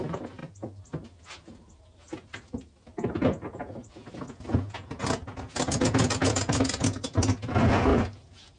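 A tie-down strap being handled and wrapped around a plastic trash can and its lid: scattered light clicks and knocks, then a stretch of rustling and scraping from about five to seven and a half seconds in.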